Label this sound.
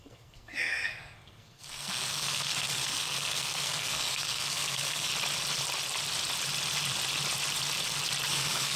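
frying fish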